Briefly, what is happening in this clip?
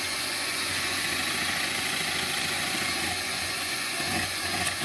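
Electric hand mixer running steadily, its two beaters whirring through a thick butter-and-sugar batter in a glass bowl as eggs are beaten in one at a time.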